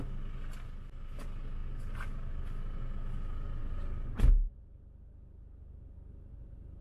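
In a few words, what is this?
car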